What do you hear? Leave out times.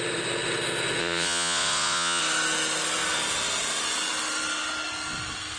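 A large radio-controlled scale helicopter's mechanics and rotor running, heard from a camera inside its cabin as a steady mechanical drone with whining tones.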